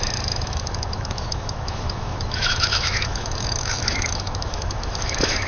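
Spinning reel on an ice-fishing rod being worked while a hooked fish is played, giving fine rapid ticking over a steady low rumble of wind on the microphone.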